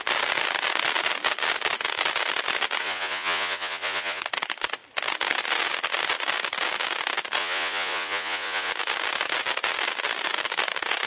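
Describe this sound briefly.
Firework fountain burning: a steady hiss of spraying sparks thick with crackling pops.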